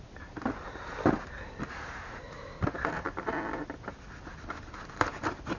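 Hands handling a white packaging box: scattered scrapes, rustles and light clicks, with a quick run of sharper clicks near the end.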